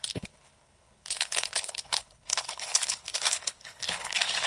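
Clear plastic bags crinkling as they are handled and picked out of a box, in irregular bursts starting about a second in.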